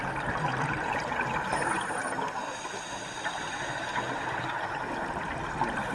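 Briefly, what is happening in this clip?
Scuba diver's exhaled bubbles from the regulator, heard underwater.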